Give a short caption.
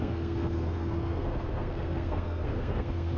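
Outboard motor running steadily at speed as a small boat drives across the water, with wind buffeting the microphone and water rushing along the hull.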